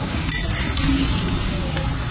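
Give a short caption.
Sharp metallic clicks from a hand-held plier-style lead sinker mold and tools being handled.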